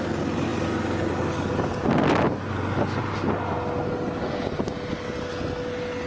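ATV engine running steadily as the quad turns around, with a brief louder rush about two seconds in.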